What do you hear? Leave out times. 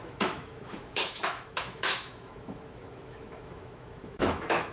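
Knocks and clatters of things being handled in a small kitchen, in irregular clusters of sharp clicks with a quiet pause between them.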